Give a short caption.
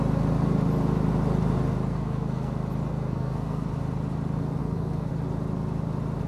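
John Deere L118 riding mower's engine running steadily as the mower is driven.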